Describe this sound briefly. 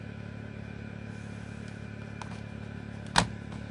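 Steady low hum with a few sharp clicks.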